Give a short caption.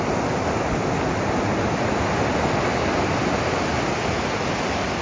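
Ocean surf washing up a beach.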